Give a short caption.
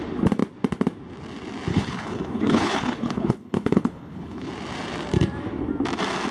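Fireworks display.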